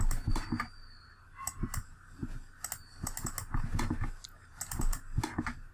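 Irregular, fairly quiet clicks of a computer mouse and keyboard, some in quick clusters, as lines are selected and offset in a CAD program.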